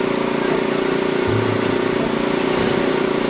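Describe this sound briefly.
A steady motor drone, even in pitch, with a few dull knocks from parts being handled.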